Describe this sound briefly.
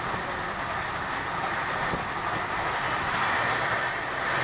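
Passenger train running at speed, heard through an open window: a steady rush and rumble of wheels on rails.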